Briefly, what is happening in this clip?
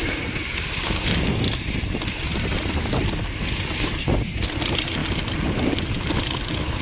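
YT Capra enduro mountain bike rolling down a dirt trail: Schwalbe Nobby Nic knobby tyres on dirt and leaves, with the bike rattling and knocking over bumps. Wind buffets the microphone.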